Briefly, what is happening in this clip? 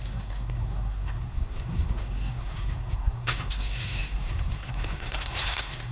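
A man biting into and chewing a sandwich with crispy onions and bacon, giving soft crunching and mouth noises.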